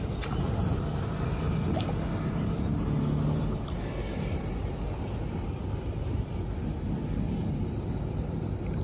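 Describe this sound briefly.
Steady low rumbling noise.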